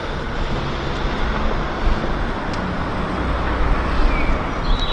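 Steady road traffic noise from passing cars, a low rumbling hiss that grows a little louder near the end.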